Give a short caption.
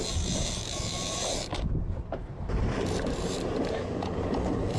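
Shimano TLD 2-Speed lever-drag reel under load from a hooked fish.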